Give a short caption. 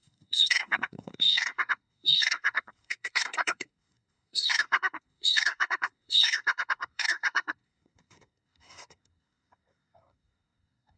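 A grey francolin hen calling.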